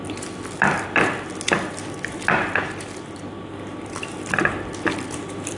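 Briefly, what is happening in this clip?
Gloved hand pressing and turning raw fish fillets in an oily liquid marinade in a glass baking dish: short wet squelches and slaps, scattered, with quiet gaps between them.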